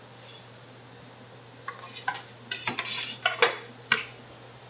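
Metal Detroit-style pizza pans clanking and scraping as baked square pizzas are taken out of them. A quiet start with one faint swish, then about two seconds in a quick run of sharp clanks and scrapes, over a steady low hum.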